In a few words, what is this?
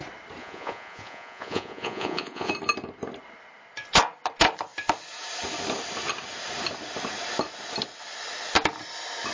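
hammer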